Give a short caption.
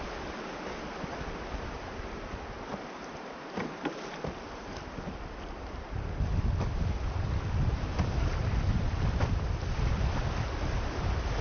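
Fast glacial river water rushing and splashing around a canoe running riffles, with wind buffeting the microphone.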